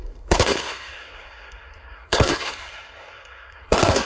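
Rifles fired into the air as a funeral honour salute: three ragged volleys about a second and a half apart, each a quick cluster of shots followed by a fading echo, the last near the end.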